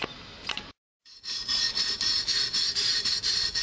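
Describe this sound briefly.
Fast, even back-and-forth rasping of a tool scraped on a kick scooter's metal deck, like filing something sharp.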